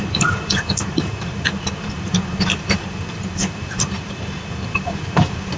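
Eating by hand: fingers squishing and mixing food on a plate, and chewing with lip smacks, heard as scattered small clicks and a few louder wet smacks, the largest about five and a half seconds in.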